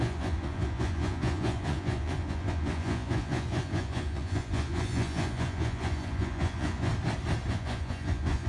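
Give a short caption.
Freight cars of a mixed freight train rolling past, their steel wheels clattering over the rail joints in a steady, rapid clickety-clack.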